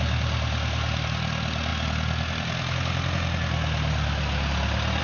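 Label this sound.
tractor engine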